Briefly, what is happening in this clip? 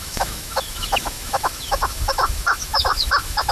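Chukar partridge calling.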